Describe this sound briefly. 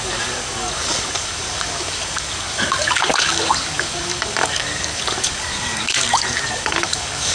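Shallow muddy water splashing and sloshing in short, irregular bursts as rubber boots wade through it and fish thrash.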